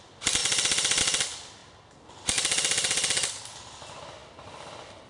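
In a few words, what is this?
airsoft gun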